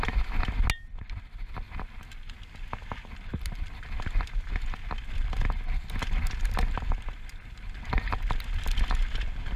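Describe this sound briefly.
Downhill mountain bike ridden fast down a dirt trail, heard from a camera on the bike: steady wind buffeting over the microphone, tyres rolling over dirt and roots, and constant rattling and knocking of the chain and frame over bumps.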